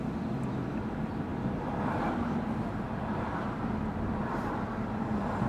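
Steady road and tyre noise of a car driving at low town speed, heard from inside the cabin, with a low hum under it.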